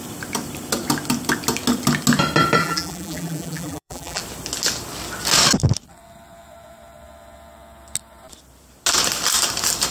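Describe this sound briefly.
Kitchen prep sounds.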